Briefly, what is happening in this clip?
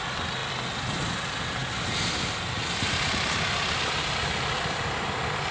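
Airship engines running at low power as the blimp moves across the ground, a steady low rumble.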